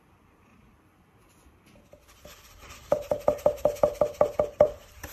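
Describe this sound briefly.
Cardboard tube tapped rapidly, giving hollow knocks.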